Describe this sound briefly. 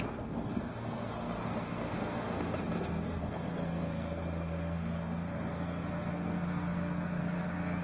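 A van driving across a bridge on wet asphalt, its engine hum heard steadily as it approaches.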